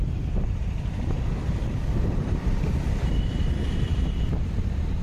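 Wind rumbling on the microphone of a moving scooter, with the scooter's engine and the street traffic beneath it. A high steady tone, such as a horn, sounds for about a second a little past the middle.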